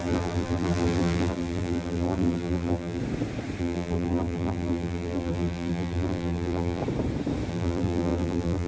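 Strong wind buffeting the microphone with a heavy, steady rumble, over storm surf breaking and washing up the beach.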